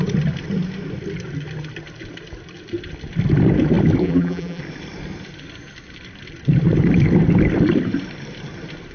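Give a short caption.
Scuba diver breathing through a regulator underwater.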